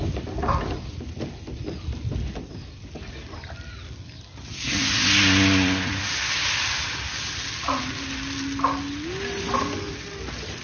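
Beaten egg sizzling in a margarine-greased nonstick pan, with a few light clicks. About halfway through, a louder rushing noise with a low hum rises for around two seconds. Near the end, a drawn-out low tone in the background steps up in pitch.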